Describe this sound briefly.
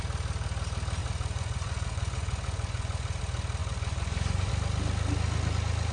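Massey Ferguson 148 tractor's three-cylinder diesel engine idling steadily.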